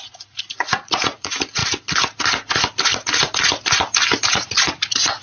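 A deck of oracle cards being shuffled by hand: a quick run of card flicks and slaps, several a second, starting about half a second in.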